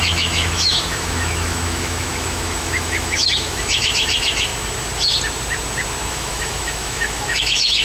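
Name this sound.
songbird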